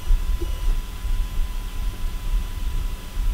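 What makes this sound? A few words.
mouse click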